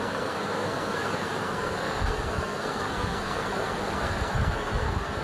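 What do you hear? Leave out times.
Rushing flash-flood water in a desert wadi.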